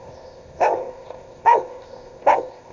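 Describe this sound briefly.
Small dog barking repeatedly.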